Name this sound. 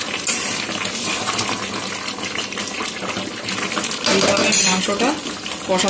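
spatula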